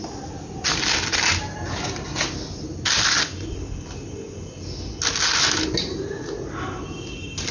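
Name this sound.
plastic sheet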